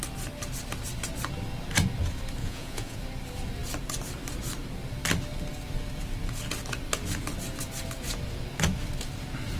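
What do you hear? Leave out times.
Panini Score football trading cards being handled and flipped through by hand, a quiet run of light, irregular clicks and slaps as card slides over card.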